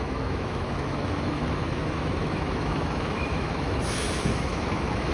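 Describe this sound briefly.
City street traffic: buses and cars running past.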